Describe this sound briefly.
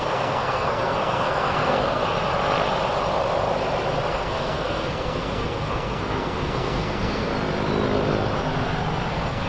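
Turbine Legend's Walter M601 turboprop and three-bladed propeller: a whining hiss at taxi power.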